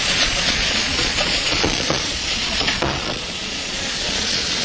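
Snails and mushrooms frying in olive oil in a hot stainless-steel sauté pan, sizzling steadily while being stirred, with a few sharp clicks of the utensil against the pan. The loudest click comes about three seconds in, and the sizzle runs on more evenly after it.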